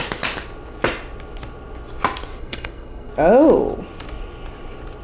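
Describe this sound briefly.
Tarot deck being shuffled by hand.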